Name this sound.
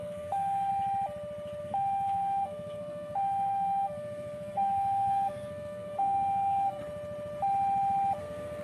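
level-crossing siren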